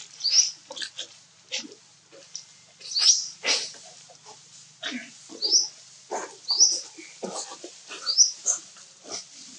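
Macaques giving a string of short, sharp squeaks, many ending in a quick rising chirp, about a dozen in uneven clusters.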